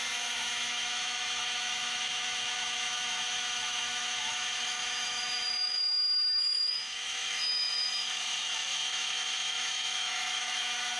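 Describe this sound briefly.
Benchtop mini lathe running steadily under a cut, its motor and gears making a steady whine of many tones.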